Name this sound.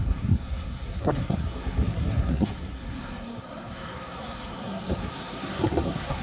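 wind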